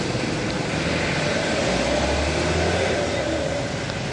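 Street traffic: a motor vehicle passes close by, its low engine rumble swelling about two to three seconds in over steady road noise.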